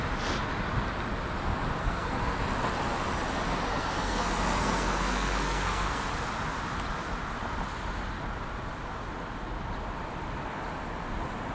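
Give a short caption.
City road traffic.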